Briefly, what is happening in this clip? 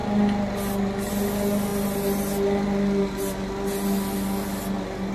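A lawnmower engine running steadily in the background, a constant pitched drone, while an aerosol can of Plasti Dip hisses in repeated bursts with short pauses between them.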